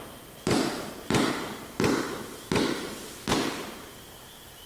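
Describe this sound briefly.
Black Cat Color War, a 48-shot 500 gram multi-shot firework cake, firing its tubes one after another.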